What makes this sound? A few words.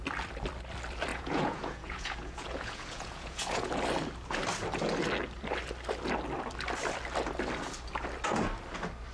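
street ambience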